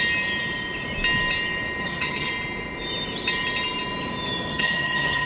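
A small metal wind bell (pungyeong) hanging from wooden hanok eaves rings as the wind swings its clapper. It is struck again several times, each stroke renewing a steady ringing tone.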